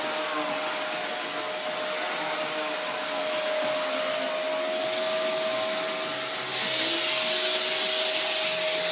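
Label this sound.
vacuum cleaner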